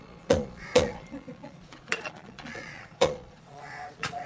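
Sharp metallic knocks, about five, irregularly spaced, each with a short ring, over a steady low workshop background.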